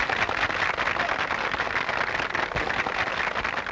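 Crowd applauding, the clapping slowly dying away.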